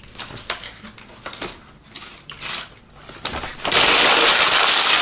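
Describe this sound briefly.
Paper takeout bag and food wrapper rustling and crinkling as food is pulled out by hand.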